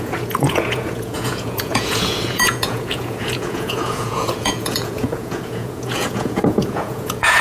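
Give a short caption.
Eating sounds: chopsticks clicking against ceramic bowls and dishes, with chewing and a drink of cola.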